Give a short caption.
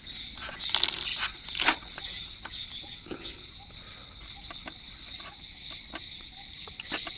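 Steady high-pitched chirring of insects, with scattered sharp clinks and scrapes of a metal spork against small metal camp bowls, in two clusters.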